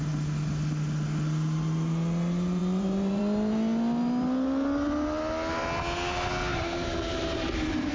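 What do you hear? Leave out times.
Motorcycle engine and exhaust at speed on a race track, recorded beside the silencer.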